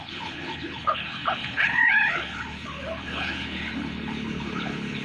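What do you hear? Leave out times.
Small birds chirping steadily in the background.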